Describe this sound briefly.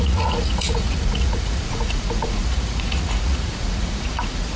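Handling noise from a plastic cordless LED work light being picked up and turned over.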